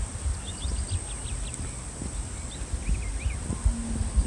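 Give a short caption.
Outdoor hilltop ambience.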